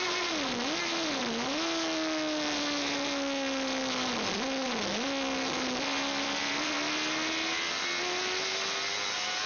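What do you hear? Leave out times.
Onboard sound of a Fury race car's engine at racing speed: a high, steady engine note with wind noise.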